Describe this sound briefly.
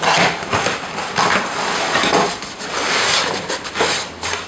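Cardboard packaging box being opened by hand: flaps pulled open with irregular scraping, rustling and small knocks of cardboard and packing.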